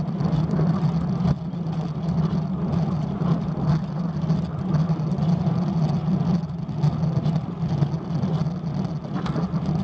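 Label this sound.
wind noise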